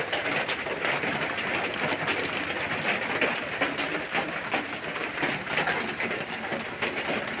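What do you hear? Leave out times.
Steady rain: an even hiss with many small ticks of drops.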